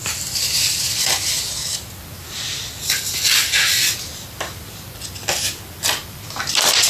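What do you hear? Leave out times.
Cut cardboard pieces being handled and slid over a cardboard sheet.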